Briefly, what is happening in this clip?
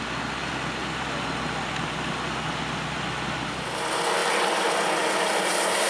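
Holder compact tractor's diesel engine running under load while its front snow blower throws snow, the rushing noise swelling and easing several times.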